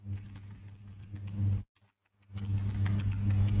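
Computer keyboard typing: light, scattered key clicks over a steady low electrical hum, which cuts out briefly about two seconds in.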